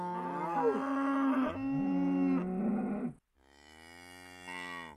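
A loud, long, drawn-out wailing cry with several pitches sounding at once, bending up and down. After a brief break comes a quieter, lower cry that slides downward in pitch and cuts off near the end, the dying wail of the erased figure.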